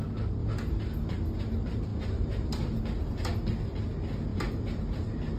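Sneakers stepping and tapping on an exercise mat and tile floor during a home workout: irregular sharp taps, roughly one every second or so, over a steady low hum.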